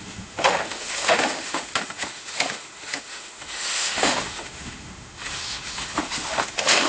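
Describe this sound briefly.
Irregular knocks, cracks and rustles of hands-on building work, strike after strike at uneven intervals, with a faint steady high tone behind them.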